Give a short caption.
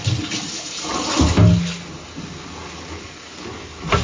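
Kitchen faucet running into a sink during hand dishwashing, with scattered clinks of dishes.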